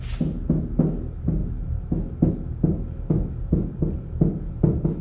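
Marker writing on a whiteboard: a run of short strokes, about two a second.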